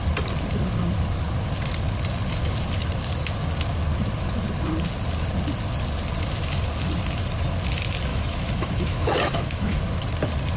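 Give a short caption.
Breaded chicken pieces sizzling steadily as they shallow-fry in oil in a frying pan, with scattered clicks and knocks of metal tongs against the pan as the pieces are moved and turned.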